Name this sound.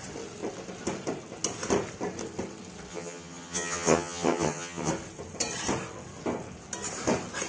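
stirring utensil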